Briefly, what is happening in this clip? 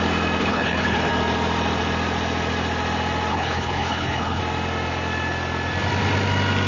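New Holland 3600-2 tractor's three-cylinder diesel engine running steadily.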